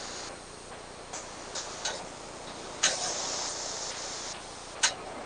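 Handling noise from a camera being set up close to the microphone: irregular sharp clicks, the sharpest about four and a half seconds in, with short stretches of hiss between them.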